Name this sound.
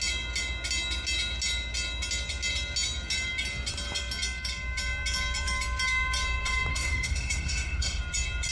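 crossing bell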